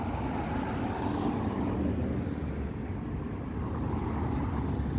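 City street traffic: cars and a van driving past close by, a steady mix of tyre and engine noise.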